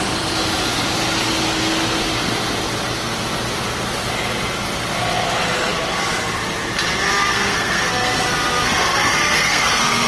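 Motor vehicles running, a steady engine and traffic noise with a low hum, with faint wavering tones in the second half.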